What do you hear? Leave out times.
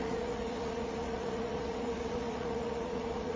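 Steady drone of heavy machinery running at a constant speed, a strong unchanging hum with no breaks.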